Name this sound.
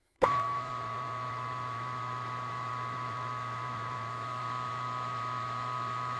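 lathe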